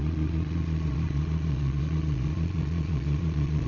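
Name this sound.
motorcycle exhaust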